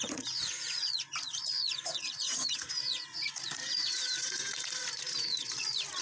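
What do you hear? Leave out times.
A crowd of chicks cheeping nonstop.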